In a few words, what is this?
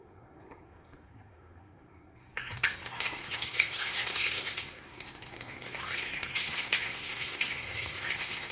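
running water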